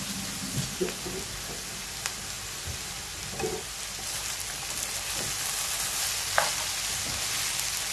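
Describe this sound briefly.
Shredded potato, carrot and chopped onion sizzling in a hot wok as a spatula stirs them, with a few taps and scrapes of the spatula against the pan.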